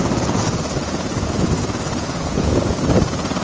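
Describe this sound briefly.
UH-60 Black Hawk helicopter running on the ground with its main rotor turning: a steady turbine and rotor noise.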